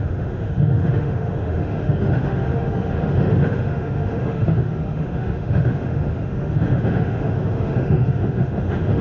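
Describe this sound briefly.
CSX double-stack intermodal freight train passing, its well cars rolling by with a steady, heavy rumble of steel wheels on the rails.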